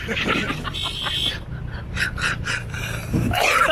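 A man laughing heartily, a run of short breathy bursts of laughter, over a steady low hum.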